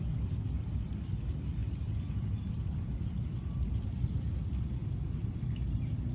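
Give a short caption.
Steady rain falling, an even, unbroken patter.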